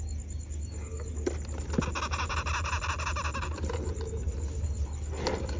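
Birds chirping in a rapid chatter of short repeated notes for a couple of seconds, over a steady low hum.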